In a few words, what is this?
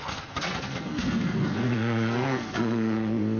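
rally car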